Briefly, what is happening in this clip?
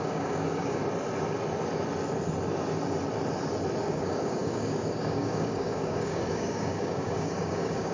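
Hose-fed gas brazing torch burning with a steady, unbroken rushing noise as its flame heats a copper pipe joint for brazing.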